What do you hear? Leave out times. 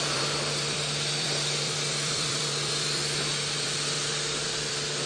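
High-pressure washer wand spraying a steady hissing jet of water against and into a car, with a steady low hum underneath.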